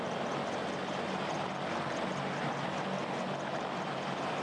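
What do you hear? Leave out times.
AH-64 Apache attack helicopter flying low.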